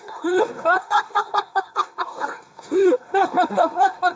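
Hearty human laughter: two long runs of quick, high-pitched laughs with a short break between them.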